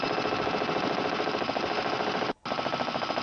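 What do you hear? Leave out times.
Robinson R66 turbine helicopter in flight.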